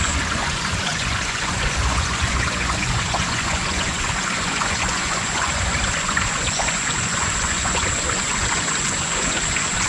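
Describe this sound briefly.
Steady rushing and trickling of water flowing in a small, shallow irrigation stream.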